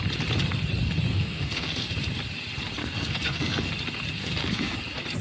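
Mountain bike rolling over a rough stone road: a steady low tyre rumble with scattered rattles and knocks from the bike.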